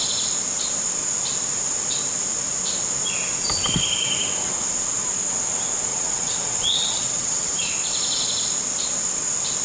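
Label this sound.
insects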